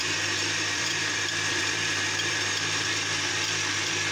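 Kenwood stand mixer running steadily at speed, a constant motor hum as its whisk beats egg whites in a stainless steel bowl until foamy.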